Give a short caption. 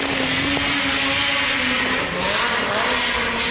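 Snowmobile engines revving hard and easing off over and over as sleds climb a steep snowy hill. The pitch swings up and down with the throttle, and several sleds are heard in turn.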